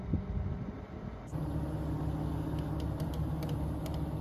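Crane engine running steadily at idle. About one and a half seconds in, the hum becomes louder and steadier, and a few light clicks follow.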